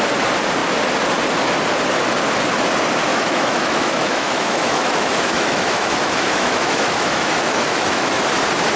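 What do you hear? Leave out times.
Steady rush of a mountain river running over rocks in the gorge below, an even hiss.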